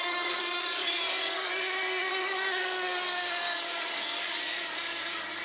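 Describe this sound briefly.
Several radio-controlled model tunnel-hull racing boats with their small engines running at high revs in a high-pitched whine.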